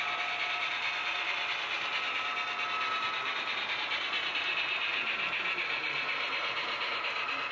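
HO scale model train, an articulated steam locomotive with its cars, running past close by: a steady mechanical whir and rattle of motor, gears and wheels on the track. It gets somewhat quieter near the end as the train moves off.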